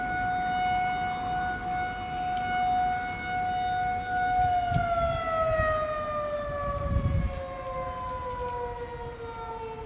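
Federal Signal 2001-SRNB rotating electromechanical civil-defense siren sounding its steady alert tone, then, about four and a half seconds in, sliding slowly down in pitch as it winds down at the end of the alert. A brief low rumble comes in around two-thirds of the way through.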